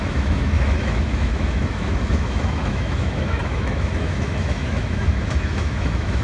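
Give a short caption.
Cars of a mixed freight train rolling past.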